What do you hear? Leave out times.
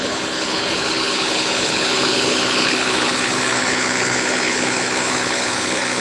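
Small portable electric air compressor running steadily with a buzzing motor hum, pumping up a flat ATV tyre.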